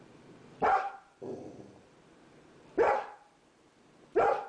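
Dog barking: three loud, sharp single barks, the first about a second in, the next two about three and four and a half seconds in, with a softer, lower woof just after the first.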